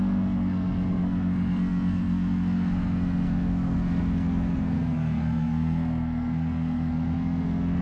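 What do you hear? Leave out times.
Off-road vehicle engine running steadily while riding on a trail, its pitch rising and falling slightly with the throttle.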